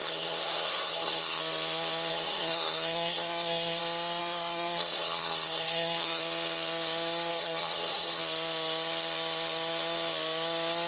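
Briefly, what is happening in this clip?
Gasoline chainsaw running at full throttle while ripping a needle juniper log lengthwise. The engine note is continuous, its pitch wavering slightly as the chain's load in the cut changes.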